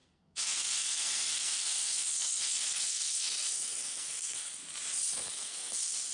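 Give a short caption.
Iris Ohyama canister steam cleaner jetting steam from its handheld nozzle in a loud, steady hiss.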